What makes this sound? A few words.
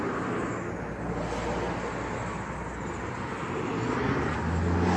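vehicle engine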